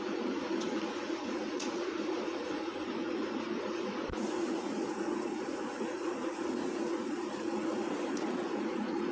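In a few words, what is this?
spoon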